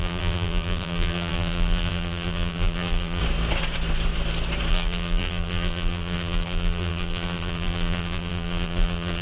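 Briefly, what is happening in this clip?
John Deere tractor's diesel engine running steadily under load while pulling a Kverneland four-furrow reversible plough.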